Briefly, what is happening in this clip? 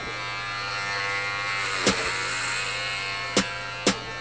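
Electric hair clippers buzzing steadily.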